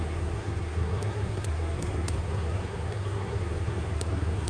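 Scattered small sharp clicks and ticks of metal tweezers working at a flex-cable connector on a Canon PowerShot SX730 HS lens unit, a few in the middle and a few more near the end, over a steady low hum.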